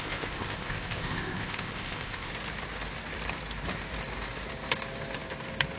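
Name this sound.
rain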